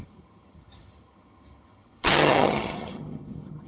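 A single shot from a Savage AXIS II XP bolt-action rifle in .223, about two seconds in, with a ringing tail that dies away over most of a second under the range's roof.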